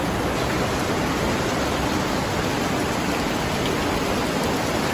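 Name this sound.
rain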